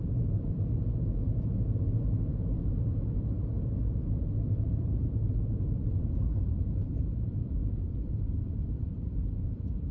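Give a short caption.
Steady low rumble of a car driving, heard from inside the cabin.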